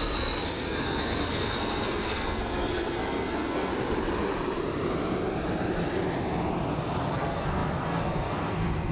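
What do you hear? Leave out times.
McDonnell Douglas MD-82 airliner's two rear-mounted Pratt & Whitney JT8D turbofans on landing approach, a steady loud jet noise.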